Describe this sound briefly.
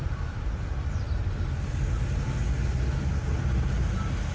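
Inside a moving car: steady engine and road rumble.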